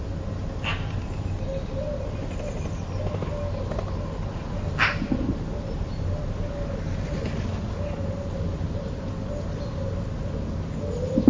Maintenon, France - Magpies
Birds singing and general ambience in a semi-rural place.